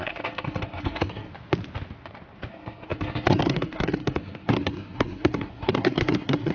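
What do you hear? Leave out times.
Fireworks display.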